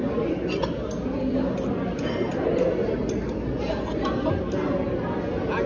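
Busy restaurant dining room: a steady murmur of many people talking at once, with repeated sharp clinks of cutlery and dishes.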